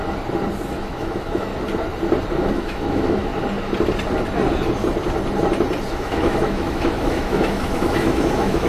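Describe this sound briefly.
Running noise inside a JR E235 series 1000 electric train car at speed: a continuous rumble of wheels on the rails.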